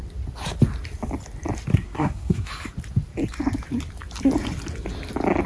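Cavalier King Charles Spaniel mother and puppies play-wrestling: quiet mouthing and jaw snaps, with a few short dog vocal sounds scattered through.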